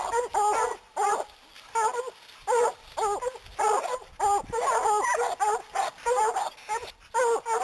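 Several bear-hunting dogs barking at a black bear they have treed, with short, rapid barks two or three a second that overlap one another.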